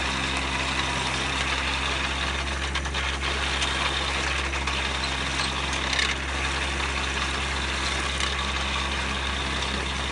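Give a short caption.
Compact 4WD tractor's engine running steadily under load.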